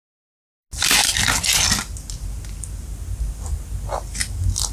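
Crusty slice of gluten-free bread crackling and tearing as a hand lifts it from the loaf: a burst of crisp crackles about a second in, lasting about a second, then faint scattered crumbly crackles.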